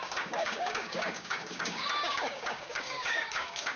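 A small audience clapping by hand, the separate claps plainly heard, several a second, with voices mixed in.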